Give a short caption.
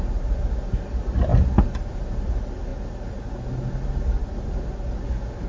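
Steady road and tyre noise inside a car at highway speed, picked up by a dashcam.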